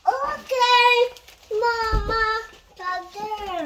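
A young child singing in three long, high held notes, the last one sliding down in pitch.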